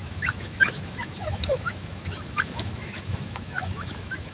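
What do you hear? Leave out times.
Grey francolins giving many faint, short chirping calls, scattered irregularly, some notes sweeping up and some down, over a steady low rumble.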